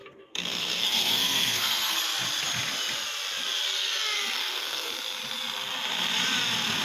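Electric drill running against a sliding-window frame, drilling the holes that mount a crescent lock. It starts abruptly about half a second in, its motor pitch rising and falling with the trigger, and stops just before the end.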